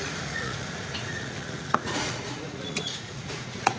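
Meat cleaver chopping bone-in chicken pieces on a wooden block: a few sharp chops, the first about two seconds in and the rest about a second apart, over a steady low background hum.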